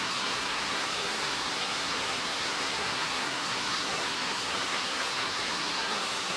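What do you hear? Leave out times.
Shiraito Falls, many thin falls spilling over a broad cliff face: a steady, unbroken rush of falling water.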